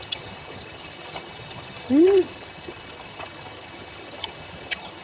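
Food sizzling on a griddle pan over a portable gas camp burner: a steady hiss with small crackles and occasional clicks of tongs. A short hummed 'mm' from a person rises and falls about two seconds in.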